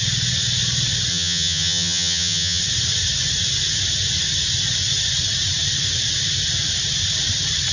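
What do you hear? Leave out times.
Steady outdoor background: an even, unbroken high hiss over a low rumble, with no distinct calls or events.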